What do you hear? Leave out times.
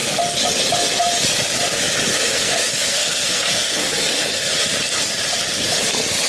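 Yogurt-marinated chicken pieces sizzling in a hot pan on a wood-burning stove.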